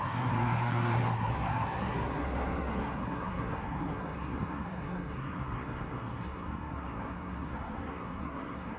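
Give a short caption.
Boeing 777 freighter's twin GE90 turbofan engines running as the aircraft rolls away on the runway. The steady jet noise.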